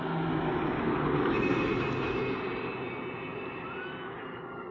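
Bus passing close by: engine and tyre noise swelling to a peak about two seconds in, then fading as it moves away.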